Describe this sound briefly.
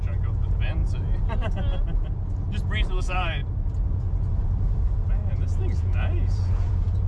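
A 1968 Plymouth Satellite's V8, heard from inside the cabin, pulls up through the gears.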